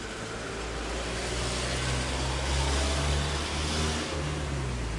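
A vehicle running past, its motor tone and rumble building to a peak around two and a half seconds in and then fading.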